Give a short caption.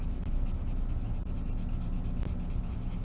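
A charcoal drawing tool rubbed lightly and continuously back and forth on drawing paper, a soft, steady scratchy rubbing, over a constant low hum.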